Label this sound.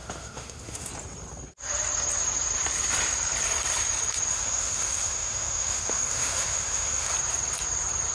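insects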